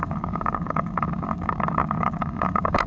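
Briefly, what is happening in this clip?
Riding noise from a bicycle-mounted Garmin camera.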